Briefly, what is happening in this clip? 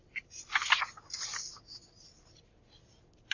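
Sheet of paper being shifted and laid flat, rustling and crackling in a few short bursts.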